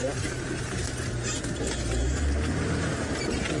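Off-road safari vehicle's engine running under load as it pushes through bush, louder about halfway through, with scattered knocks and scrapes from branches and the vehicle body.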